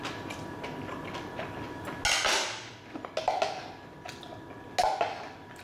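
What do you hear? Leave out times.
Close-up eating sounds: a spoon and metal chopsticks clicking and clinking against steel trays and a mug, with chewing and sipping between the clinks.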